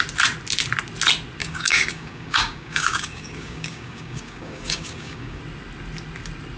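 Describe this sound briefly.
Clear glitter slime stretched and squeezed by hand, giving sticky crackling and popping clicks.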